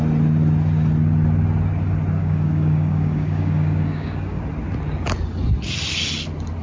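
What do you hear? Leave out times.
A steady low mechanical hum runs throughout.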